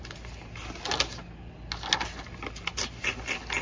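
Scattered light clicks, taps and rubbing from hands handling small objects, including picking up a pencil, irregular and quiet, busier in the second half.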